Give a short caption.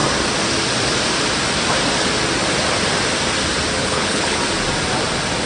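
Steady hiss of rain falling outside a covered parking area.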